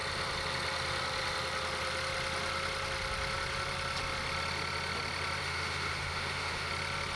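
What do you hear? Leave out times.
Whipple-supercharged Ford Shelby GT500 V8 idling steadily with a high, steady whine over the idle.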